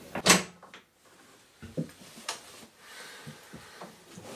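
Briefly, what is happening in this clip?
A door being handled and opened: a series of clicks and knocks from its handle and latch.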